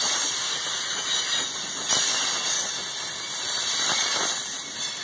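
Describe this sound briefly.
Freight train cars rolling past, their steel wheels squealing and hissing on the rails.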